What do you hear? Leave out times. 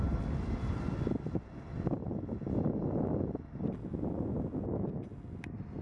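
A radio-controlled model airplane flying overhead, its motor a faint, steady distant whine. Irregular low rumbling gusts of noise come and go over it.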